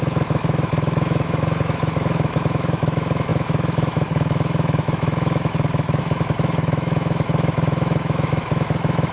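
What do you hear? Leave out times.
Yamaha YFZ450 sport ATV's single-cylinder four-stroke engine idling steadily, heard close.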